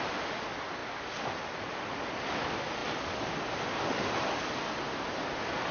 Xinwu Dist., Taoyuan City - the waves
Beach, Sound of the waves, High tide time, Zoom H2n MS+XY